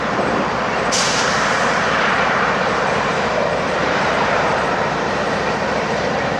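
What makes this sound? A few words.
crossing bell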